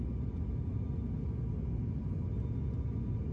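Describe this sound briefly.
Steady low rumble of airliner engines and airflow heard inside the passenger cabin.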